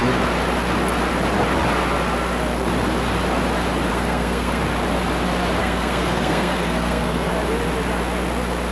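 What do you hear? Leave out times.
CB radio receiver hissing with static and band noise.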